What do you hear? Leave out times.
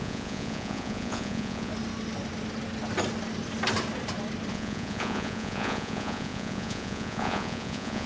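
Zoomlion hydraulic excavator's diesel engine working under load.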